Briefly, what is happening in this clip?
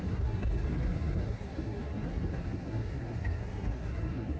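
Amtrak passenger train led by a Siemens ALC-42 Charger diesel locomotive.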